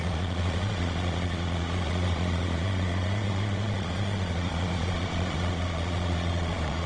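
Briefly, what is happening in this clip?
Kawasaki ZX-6R's inline-four engine running at low revs on a slow ride, heard from a camera mounted on the bike.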